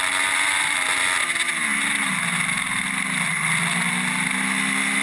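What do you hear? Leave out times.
Triumph sport motorcycle engine at racing speed, heard onboard. The revs climb in long rising sweeps and drop back sharply again and again through the corners, over a constant rush of wind.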